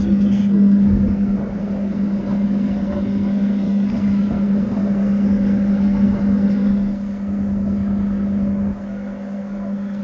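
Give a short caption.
Steady low drone of a ferry's engines heard from the open deck, a deep hum with a rushing noise over it.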